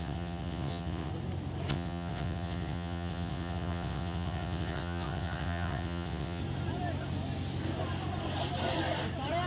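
A vehicle engine running steadily as a low, even drone, with onlookers' voices calling out now and then and a sharp click about one and a half seconds in.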